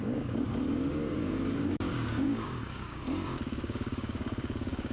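Gas Gas 350 four-stroke dirt bike engine revving up and down under the throttle, then, after a sudden break about two seconds in, running at low, steady revs with an even pulse.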